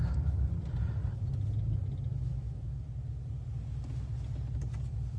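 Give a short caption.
Chevrolet Silverado's 6.2-litre V8 with a muffler delete, heard from inside the cab as a low steady rumble while the truck rolls to a stop and settles to idle.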